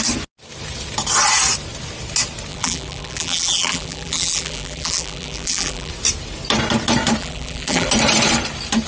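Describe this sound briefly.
Noodles sizzling in a hot steel kadhai while a slotted metal spoon stirs and tosses them, with repeated scrapes and clinks of metal on the pan.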